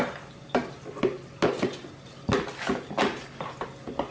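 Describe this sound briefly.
Kitchen handling sounds: aluminium foil crinkling and a metal spoon clinking and scraping against a glass baking dish, a string of sharp clicks and clatters over a faint steady low hum.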